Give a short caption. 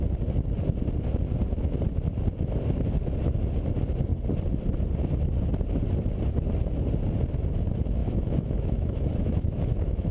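Touring motorcycle cruising at road speed: a steady low rumble of wind buffeting and road noise over the engine, heard from a camera behind the windscreen.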